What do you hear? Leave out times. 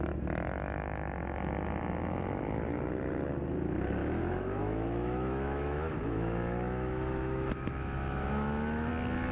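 Ducati Monster 821's Testastretta V-twin accelerating hard in a short burst.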